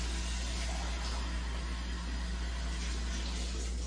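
Kitchen tap running into a sink, a steady rush of water.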